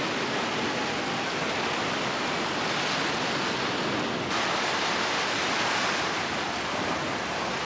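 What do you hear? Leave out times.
Ocean surf breaking and washing up the shore close by: a steady rushing hiss that swells and eases slightly as the waves come in.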